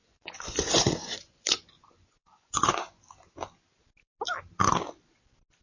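Doritos tortilla chips being bitten and chewed close to the microphone: a spell of crackly chewing, then a run of sharp, separate crunches about a second apart.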